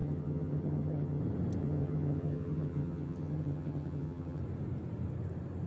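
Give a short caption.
Steady rumble of a passenger jet's cabin in flight or taxi: engine and airflow noise heard from inside the cabin.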